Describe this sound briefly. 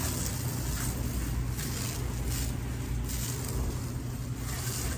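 Water spraying from a garden hose nozzle onto a pickup truck, coming and going in short spells, over a steady low rumble.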